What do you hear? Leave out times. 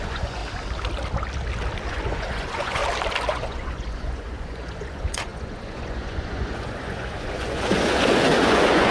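Sea waves washing against a rocky shore.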